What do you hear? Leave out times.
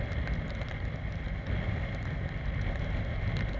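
Steady wind rushing over the microphone of a Piaggio X Evo 125 scooter riding at road speed in rain, with the scooter's engine and the hiss of tyres on the wet road underneath.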